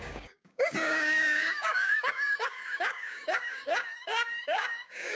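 Someone laughing hard in a rhythmic run of 'ha-ha' bursts, about three a second, each dropping in pitch; the laughter starts about a second in after a short break.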